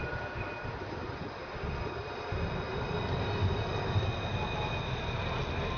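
Luas light-rail tram (Alstom Citadis) pulling in along the stop: a low rumble of wheels on the street-running rails with steady high-pitched whining tones that grow louder about halfway through.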